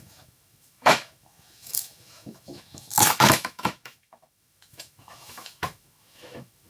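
Thin plastic casting mould crackling and cracking as it is flexed and pulled away from a cured epoxy-resin block. Irregular sharp cracks with pauses between them, the loudest cluster about two and a half seconds in.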